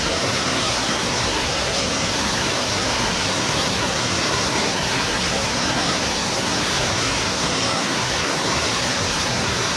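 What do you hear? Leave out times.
Steady, loud rushing of flowing river water.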